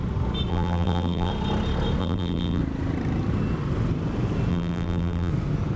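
Motorcycle engine running with wind and road rumble on a bike-mounted microphone, riding slowly through motorbike and car traffic. About half a second in, a high trilling tone sounds for about two seconds.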